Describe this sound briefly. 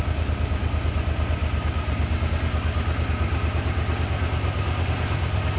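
Suzuki Intruder 800's 805 cc V-twin engine idling steadily, with an even low pulse.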